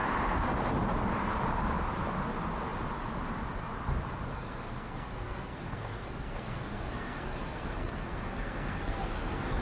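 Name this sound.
traffic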